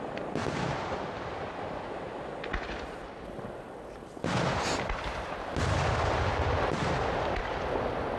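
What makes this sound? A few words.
fireworks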